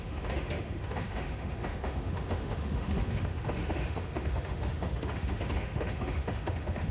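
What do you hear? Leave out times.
Freight cars of a passing train, mostly tank cars and hoppers, rolling by: a steady rumble of steel wheels on rail with quick clicks as the wheels cross the rail joints.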